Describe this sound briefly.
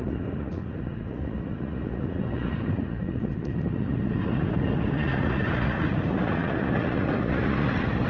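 Boeing 737-800 jet engines running at takeoff power as the airliner accelerates down the runway on its takeoff roll.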